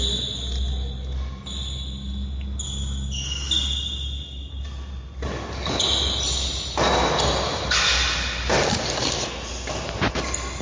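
A badminton doubles rally in a large hall: court shoes squeaking on the floor in short high-pitched squeaks, scuffing footwork, and a few sharp racket hits on the shuttlecock near the end, over a steady low hum.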